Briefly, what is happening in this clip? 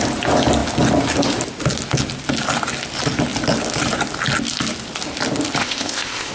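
A fork stirring egg, oil and water into flour in a mixing bowl: faint scraping and quick clicks of the fork against the bowl as the strudel dough comes together.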